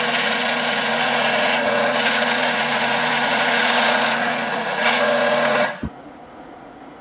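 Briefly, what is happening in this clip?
A cordless drill spinning a sanding disc against a plywood edge.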